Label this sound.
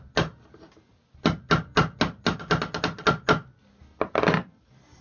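hammer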